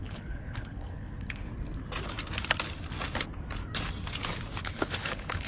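Close crinkling, crackling and clicking of plastic food packaging being handled during a meal, in irregular bursts, over a steady low hum.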